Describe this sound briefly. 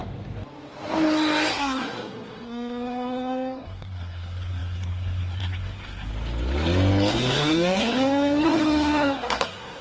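Brabus-tuned Mercedes-AMG GLE43 Coupe's twin-turbo V6 through a straight-piped exhaust, idling and revving several times, the pitch sweeping up and falling back each time. Sharp pops and crackles sound on the overrun.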